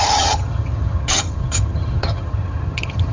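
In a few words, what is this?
aerosol spray can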